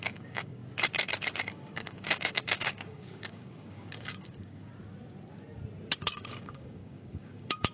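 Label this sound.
candy container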